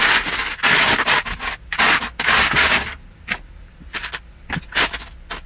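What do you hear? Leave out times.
A hand rummaging through loose LEGO pieces in a plastic storage tub.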